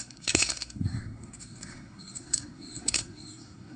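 Small pebbles being put into a glass jar, clinking against the glass and the stones already inside: a few sharp clicks near the start, more around three seconds in and again at the end.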